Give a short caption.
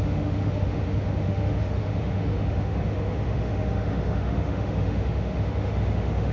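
Car driving at highway speed: a steady low hum of engine and tyre noise on the road.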